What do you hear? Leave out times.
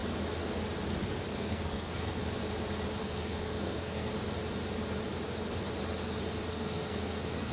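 A vehicle driving steadily along a highway: a continuous engine drone with road and tyre noise, even and unbroken.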